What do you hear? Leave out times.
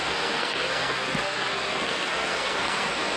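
Steady rain falling on forest foliage, with a few louder drops tapping close by.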